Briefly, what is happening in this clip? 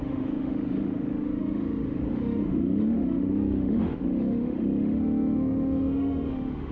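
Dirt bike engine, heard close from the rider's helmet, revving up and down continuously while trail riding.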